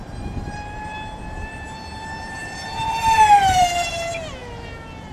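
Electric motor and propeller of a FunJet RC plane whining as it passes the microphone at speed. The whine swells to its loudest about three seconds in, then drops steeply in pitch as the plane moves away. Gusts of wind rumble on the microphone at the start and end.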